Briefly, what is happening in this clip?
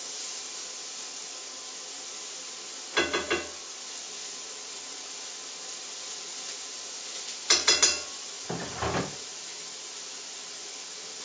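Chopped onion and merguez sausages frying in a de Buyer iron pan.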